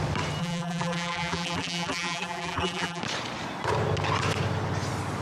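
A basketball bouncing on an outdoor hard court: sharp, irregularly spaced bounces after a dunk, with a louder knock just before four seconds. A low steady hum sounds under the first couple of seconds and again from that louder knock on.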